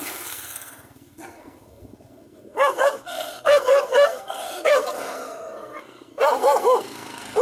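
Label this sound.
dog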